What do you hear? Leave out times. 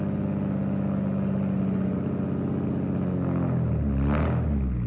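Datsun 280Z inline-six running loud through a freshly welded straight-pipe exhaust with a small resonator, holding a steady idle.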